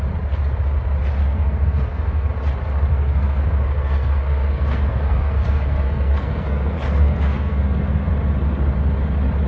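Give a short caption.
A heavy vehicle's engine running steadily.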